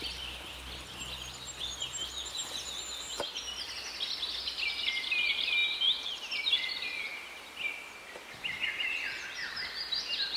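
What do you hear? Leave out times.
Several birds chirping and singing in quick, overlapping calls, over the steady splash and trickle of water pouring from a bamboo pipe into a channel.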